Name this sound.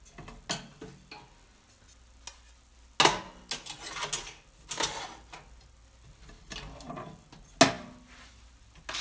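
traffic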